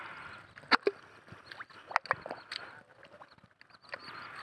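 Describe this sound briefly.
Boots splashing and squelching through shallow water and mud in irregular steps.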